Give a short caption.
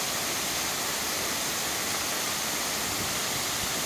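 A tall, wide waterfall in full flow pouring onto rocks: a steady, even rush of falling water that does not let up.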